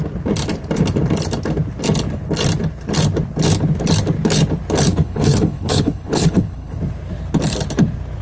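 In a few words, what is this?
ratchet wrench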